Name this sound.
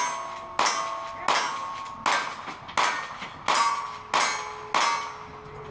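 gunshots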